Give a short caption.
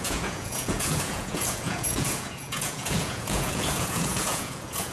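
Boxer's footwork while shadowboxing.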